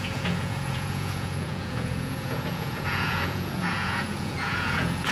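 Cat hydraulic excavator's diesel engine running steadily while its bucket crunches into a house, with a few short crunches in the second half. Just before the end, part of the house collapses with a sudden loud crash.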